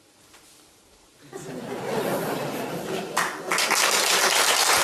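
Snooker crowd reacting: a swell of crowd noise about one and a half seconds in, then the audience breaks into applause and claps steadily through the rest.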